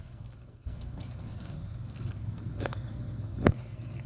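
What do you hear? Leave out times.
Stainless steel smoker cabinet door being unlatched and swung open: a few sharp metal clicks.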